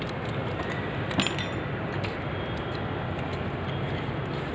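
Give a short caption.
Scattered metallic clinks and rattles of a motorcycle drive chain and hand tools being handled.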